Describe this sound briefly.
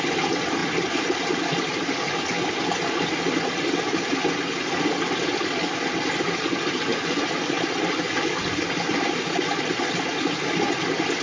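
Steady rushing noise like running water, unchanging throughout, with a few faint clicks scattered over it.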